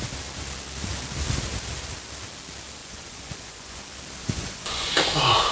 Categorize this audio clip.
Sound effects > Human sounds and actions